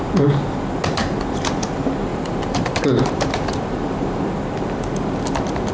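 Typing on a computer keyboard: scattered, irregular key clicks, with a man's short 'hmm' twice.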